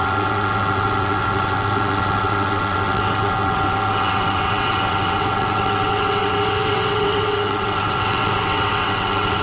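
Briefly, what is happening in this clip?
Valve refacing machine running steadily, its grinding stone refacing an inlet valve.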